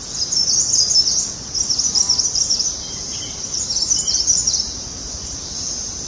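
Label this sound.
insects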